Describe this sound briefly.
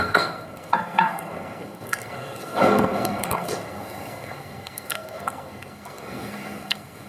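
Close-miked chewing and wet mouth sounds of eating mutton curry by hand.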